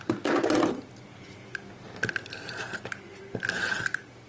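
Adhesive tape runner drawn along a strip of paper in three short rasping strokes, the first and loudest near the start, with paper handling clicks in between.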